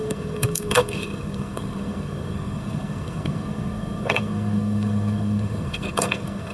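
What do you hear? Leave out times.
Scattered light clicks and taps from hands handling a small plywood speaker housing with its wires, mini speakers and amplifier board.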